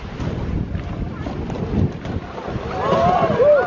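Wind buffeting the microphone in low gusty rumbles, with sea surf washing on the shore behind it.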